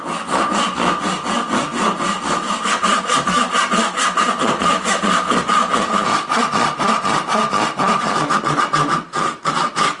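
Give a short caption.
Hand saw cutting into a hardwood block with rapid back-and-forth strokes in several runs, broken by brief pauses. The cuts are the kerfs for the knuckles of a replacement wooden hinge.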